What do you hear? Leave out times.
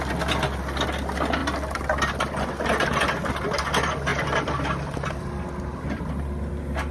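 New Holland 50.2 mini excavator's diesel engine running steadily while its bucket works a heap of split firewood, with repeated clatter and knocks of logs tumbling against each other.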